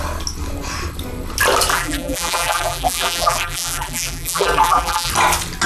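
Bathwater splashing and sloshing in a bathtub as a baby moves in it, in several bursts, the loudest near the end.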